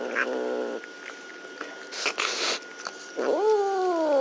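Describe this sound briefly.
Two domestic cats growling at each other while eating side by side.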